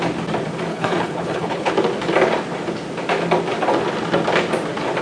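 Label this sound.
rain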